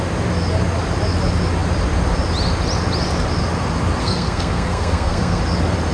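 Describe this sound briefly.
Insects chirping in a steady pulsing trill, over a low steady rumble.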